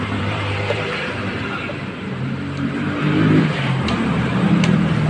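A motor vehicle engine running, its low hum rising in pitch and getting louder over the second half, with a few light clicks.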